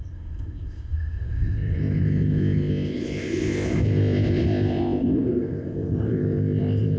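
A motor vehicle's engine passing close by: it builds up over a couple of seconds, is loudest about three and a half to four and a half seconds in, and dips in pitch midway before running on.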